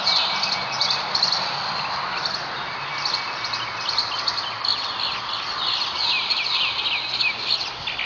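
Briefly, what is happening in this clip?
Birds chirping and twittering outdoors.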